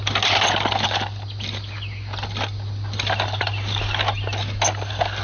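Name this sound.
garden hoe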